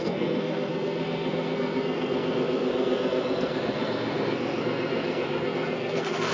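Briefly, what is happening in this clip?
Tamiya Scania R620 radio-controlled model truck driving and pushing a snowplough blade through snow, with a steady engine-like hum.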